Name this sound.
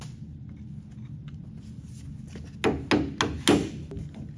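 hydraulic cylinder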